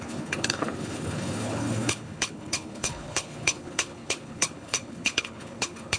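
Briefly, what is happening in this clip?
Hand hammer striking a red-hot steel machete blade on a steel anvil block.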